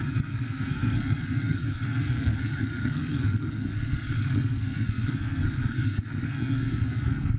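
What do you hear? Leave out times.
Steady rumble and hiss of a dog sled's runners sliding over snow, heard through a camera mounted on the moving sled.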